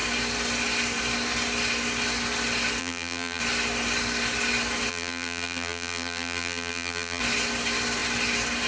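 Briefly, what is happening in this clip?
Film projector running with a steady motor whir and a few fixed tones that do not change.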